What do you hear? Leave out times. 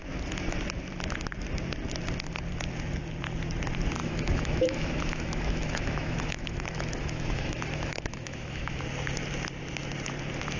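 Bus engine droning inside the cab while driving. Its note rises steadily.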